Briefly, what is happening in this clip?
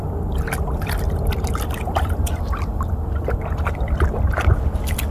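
A cocker spaniel wading and pawing in shallow water at the edge of a gravel shore.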